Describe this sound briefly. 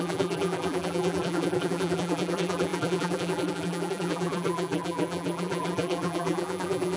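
CNY E900 portable embroidery machine stitching a design: a fast, steady needle clatter.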